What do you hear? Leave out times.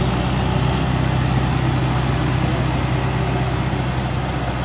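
Preet tractor's diesel engine running steadily under load while pulling a rotavator through a flooded paddy field.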